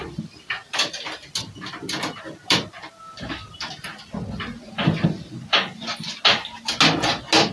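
Cable plugs being handled and pushed into the rear ports of a desktop computer tower: a scatter of light clicks and knocks at uneven intervals, with louder ones about two and a half seconds in and again near the end.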